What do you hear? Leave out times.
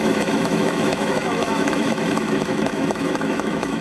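A game-show prize wheel spinning, its pointer flapper ticking rapidly against the wedge pegs, under crowd shouting.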